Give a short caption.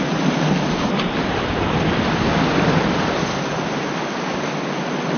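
Ocean surf breaking and washing over rocks, a steady rush of white water.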